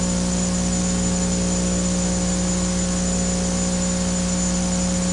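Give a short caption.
Steady electrical mains hum, a constant low hum with fainter higher overtones, unchanging throughout.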